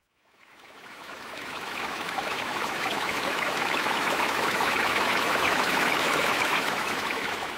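A steady watery hiss, like rain or running water, fading in about a second in and fading out near the end.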